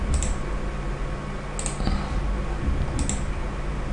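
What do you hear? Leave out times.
Computer mouse clicking.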